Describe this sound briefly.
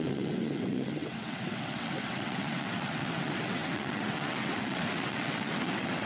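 Rough ocean surf breaking and washing steadily onto the beach, with wind blowing across the microphone.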